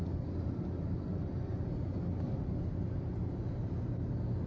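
Steady rumble of engine and tyres on the road, heard from inside the cabin of a car driving along a highway.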